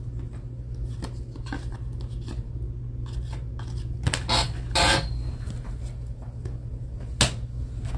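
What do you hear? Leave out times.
Foil wrapper of a Donruss baseball card pack being torn open and crinkled, in a few short rustling bursts.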